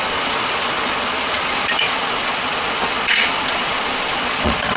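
Steady sizzle of a thickened sauce cooking in a wok, with a metal spoon clinking against the pan about two seconds in, again just after three seconds, and several quick knocks near the end as the sauce is stirred.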